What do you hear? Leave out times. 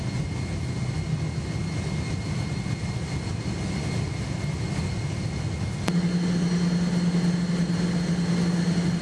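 Boeing 777-300ER's GE90 jet engines running at low power, heard as a steady rumble from inside the cabin.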